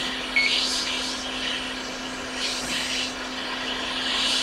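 Hot air rework station blowing a steady hiss of hot air onto a phone logic board's metal shield to melt the solder holding it, the rush swelling and easing a little, over a steady low hum. A short sharp sound stands out about half a second in.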